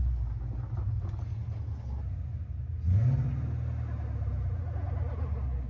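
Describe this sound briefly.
Gen 1 Ford Coyote 5.0 V8 in a Foxbody Mustang running loud, with three blips of the throttle where the pitch sweeps up.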